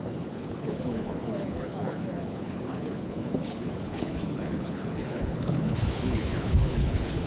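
Indistinct murmur of several people talking at once, with wind buffeting the microphone in low rumbling gusts from about five and a half seconds in.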